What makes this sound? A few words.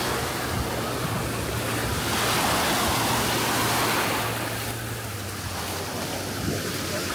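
ocean waves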